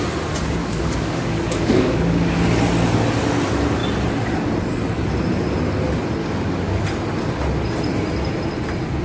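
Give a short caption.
Steady low background rumble, with a few faint metallic clicks of hand tools working on small suspension bolts.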